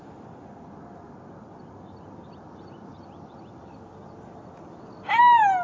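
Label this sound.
jackal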